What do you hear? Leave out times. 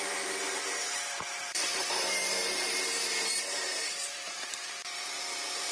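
Table saw running with a steady motor whine, its blade cutting through wooden boards in a series of short passes, each cut a brief loud burst.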